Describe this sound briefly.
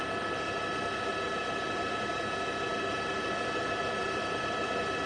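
Helicopter running steadily in flight, heard from on board: a constant whine of several steady high tones over an even rush of engine and rotor noise.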